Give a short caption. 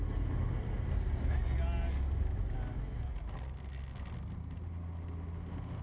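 Twin Mercury 1350 engines of an MTI offshore catamaran running at low speed, a steady low-pitched drone.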